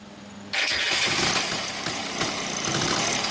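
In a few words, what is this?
starter motor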